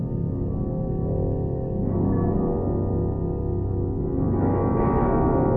Soundscapes > Other
Text-AeoBert-Pad-05
A homemade elecric aeolian harp set up during a storm in Midlothian Scotland. These are some of the highlights from a 12 hour recording the reflect the violence and strength of the storm we had. The harp was set up on the roof of a shed and bore the brunt of the storm.